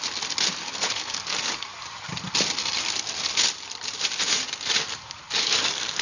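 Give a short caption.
Plastic wrapping bag crinkling and rustling in irregular bursts as a boxed rack-mount audio processor is lifted out of its packing and unwrapped.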